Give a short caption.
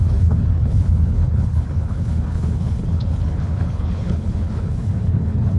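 Steady low rumble of a car's engine and tyres heard from inside the cabin while driving a winding mountain road, swelling and easing a little, with a few faint ticks.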